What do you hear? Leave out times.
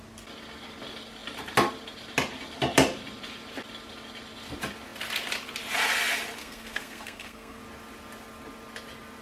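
Kitchen cooking sounds.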